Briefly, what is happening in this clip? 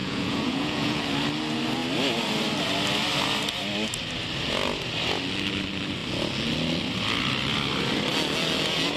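A pack of enduro motorcycles under hard acceleration in a mass race start, several engines revving at once, their notes repeatedly rising and dropping as the riders open the throttle and shift gears.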